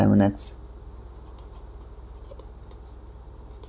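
Blue felt-tip marker writing on paper: a run of short, faint scratchy strokes as figures are drawn, starting about one and a half seconds in.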